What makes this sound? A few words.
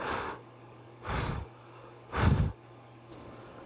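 breathing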